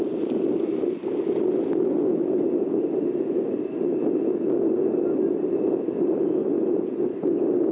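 Boeing 787-8 Dreamliner's jet engines on final approach: a steady, rough rumble with a faint, steady high whine above it.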